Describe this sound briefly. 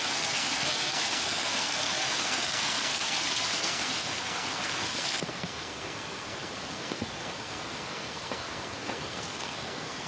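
Steady rushing water, a dense even hiss.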